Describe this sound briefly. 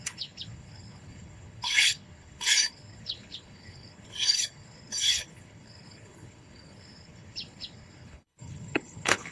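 Machete splitting and shaving green bamboo into thin strips: many sharp cracks and taps as the blade works down the cane and the strips split.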